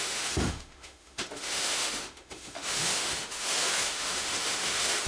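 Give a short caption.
Thin polythene bag rustling and crinkling loudly as it is pulled off a printer and balled up by hand, in repeated surges with a couple of brief pauses. A few dull knocks sound in between.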